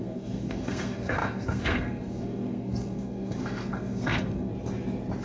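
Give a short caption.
Chicken wings being tossed by hand in flour in a stainless steel bowl: soft dull knocks and rustling.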